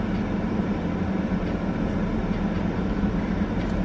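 Steady mechanical drone with a constant low hum and rumble, unchanging throughout.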